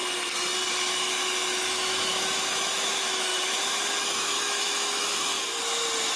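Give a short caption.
Electric hand mixer running steadily, its beaters creaming soft butter in a stainless steel bowl.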